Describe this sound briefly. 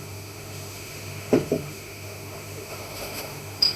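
Kitchenware handled while seasoning is added to the pot.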